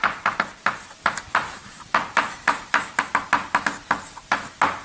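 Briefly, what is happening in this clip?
Chalk writing on a blackboard.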